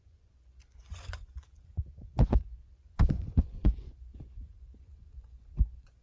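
Several dull knocks and thumps over a low rumble, with a brief rustle about half a second in; most of the knocks come close together in the middle.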